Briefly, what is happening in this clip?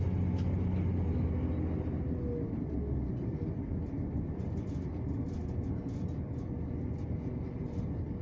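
ScotRail Class 170 diesel multiple unit heard from inside the passenger saloon.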